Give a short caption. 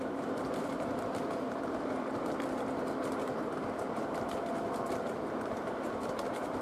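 O gauge model boxcars rolling on three-rail track: a steady rolling rumble of metal wheels with light, frequent clicking as they pass over the rails.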